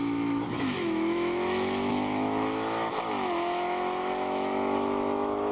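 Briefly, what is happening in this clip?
A car engine accelerating hard through the gears.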